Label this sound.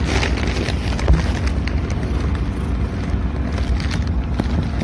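ambient noise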